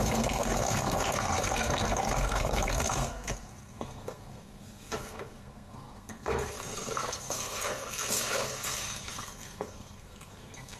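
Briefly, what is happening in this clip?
Rice being rinsed in a metal pot under a running kitchen tap, with water splashing into the pot and the grains being swished by hand.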